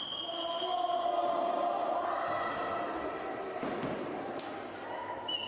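Volleyball rally in a sports hall: the ball is struck with sharp thuds, and players and spectators call out. Short whistle tones sound near the start and again just before the end.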